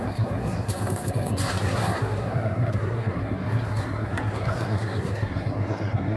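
A cast net splashing down onto the river's surface about two seconds in, a short rush of water. Under it runs a steady low engine hum.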